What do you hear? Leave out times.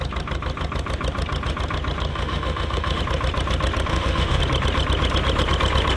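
Bolinder-Munktell BM-Victor tractor engine running steadily while pulling a working reaper-binder through barley, with the binder's mechanism clattering. The sound swells as the outfit passes close.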